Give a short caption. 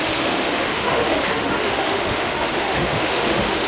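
Spectators shouting and cheering over the churning splash of swimmers racing in the pool.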